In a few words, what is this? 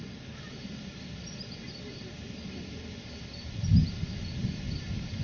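ambience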